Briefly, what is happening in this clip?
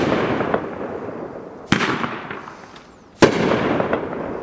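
Mad Ox 5042 Velociraptor consumer firework going off.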